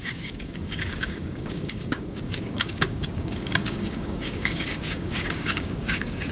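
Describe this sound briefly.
Sharp metallic clicks and clacks of a bench eyelet press setting small metal eyelets into a stiff Kydex sheath, among rustling and tapping as the plastic is handled.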